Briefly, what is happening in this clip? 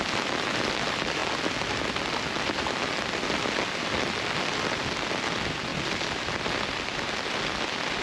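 Heavy rain falling.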